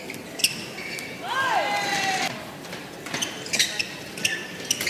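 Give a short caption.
Badminton rallies in an indoor hall: sharp cracks of rackets striking the shuttlecock, one after another, with the short squeal of shoes on the court surface a few times and a low crowd murmur underneath.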